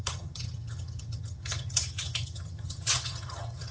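Foil booster pack wrapper crinkling and tearing in irregular crackles as it is pulled open by hand, with one sharper crackle about three seconds in.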